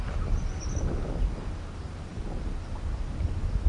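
Wind buffeting the EKEN H9R action camera's microphone, an uneven low rumble, with faint outdoor background and a brief faint high chirp about half a second in.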